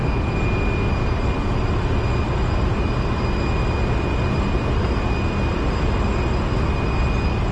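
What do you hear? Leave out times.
Steady machinery drone, heaviest in the low end, with a thin high whine running over it: the constant running-plant noise of a ship's engine-room workshop.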